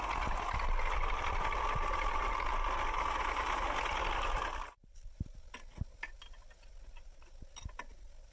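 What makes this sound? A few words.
machinery, spanner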